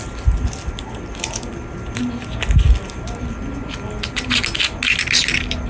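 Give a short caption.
Light clicks, taps and small metallic rattles of an Orient 3 Star wristwatch being handled.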